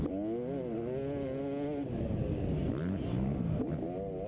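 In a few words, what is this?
motorcycle engine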